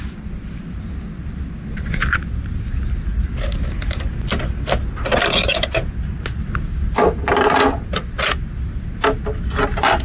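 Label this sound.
electric device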